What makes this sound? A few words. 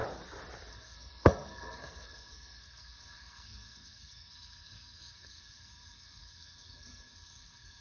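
gunshot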